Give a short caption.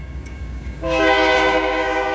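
Freight train's diesel locomotives approaching with a steady low rumble, the lead BNSF GE Dash 9-44CW sounding its multi-chime air horn.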